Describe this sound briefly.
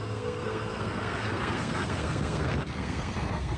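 Yamaha TTR110 pit bikes' small four-stroke single-cylinder engines running at road speed.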